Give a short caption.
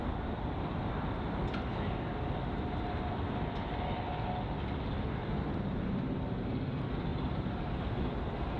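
Murmur of a large outdoor crowd with faint scattered voices, over a steady low rumbling noise and a few light clicks.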